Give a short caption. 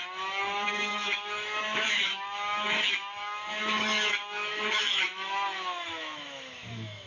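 Corded electric hand planer running loud and high-pitched, its whine wavering in pitch as the blades cut the board.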